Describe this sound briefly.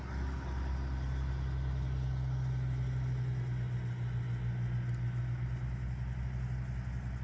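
Diesel engines of big-rig semi trucks running at low revs as they roll past slowly in a line, a loud, steady low rumble.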